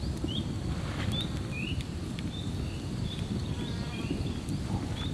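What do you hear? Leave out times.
Tropical forest insects calling: a steady high trill.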